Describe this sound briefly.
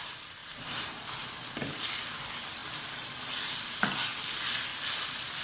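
Minced meat, onions and tomatoes frying in a wok: a steady sizzle that grows louder.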